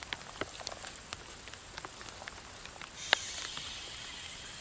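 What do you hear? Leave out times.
Steady rain pattering, with scattered sharp drip ticks close to the microphone.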